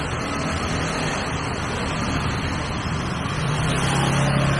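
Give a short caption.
Street traffic.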